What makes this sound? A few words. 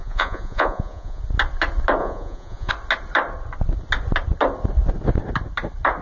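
metal parts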